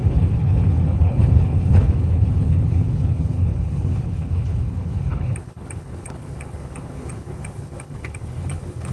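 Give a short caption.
Car interior noise while driving: a steady low rumble of engine and tyres on the road, with scattered light clicks and rattles from the cabin.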